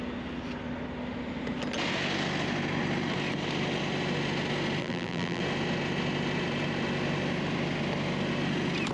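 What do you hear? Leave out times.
Steady machinery hum holding several fixed tones.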